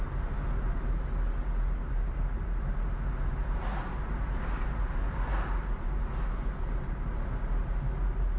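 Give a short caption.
Car driving on city streets: a steady deep road and engine rumble.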